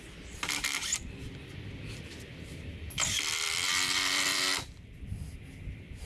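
Cordless drill driving a screw into a timber post: a short pull of the trigger about half a second in, then a longer run of about a second and a half with the motor whining steadily.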